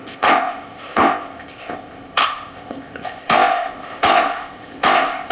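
Methi paratha dough being kneaded by hand on a wooden board: a series of sharp wooden knocks, roughly one a second, as the dough is pushed and pressed against the board.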